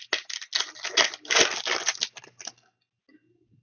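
Crinkling and rustling of a foil trading-card pack and its cards being handled, a quick run of crackles and clicks that stops about two and a half seconds in.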